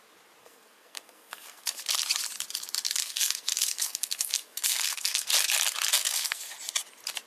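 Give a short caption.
Panini Prizm trading-card pack wrapper being torn open and crinkled.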